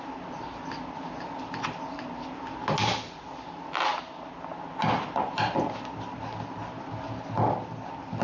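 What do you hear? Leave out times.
Hand tools and hardware being handled during wiring work.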